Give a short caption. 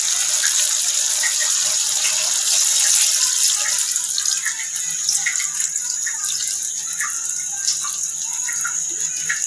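Stew simmering in a wok: a steady watery bubbling and sizzling with many small pops.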